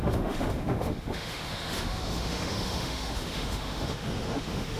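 Quick thumps of brisk walking for about the first second, then the steady hum of a large vehicle's engine running close by, over city street traffic.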